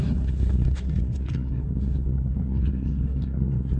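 Steady low rumble of a car engine idling, heard from inside the cabin, with faint rustling of plastic food containers and chewing.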